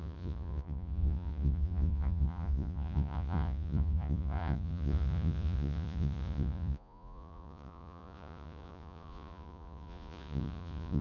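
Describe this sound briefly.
Hurricane wind and heavy rain battering a vehicle, heard from inside the cabin.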